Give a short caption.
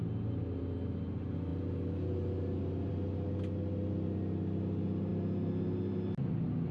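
Mack semi-truck's diesel engine heard from the cab while under way, its note changing in steps a few times before it settles into a steady run at road speed.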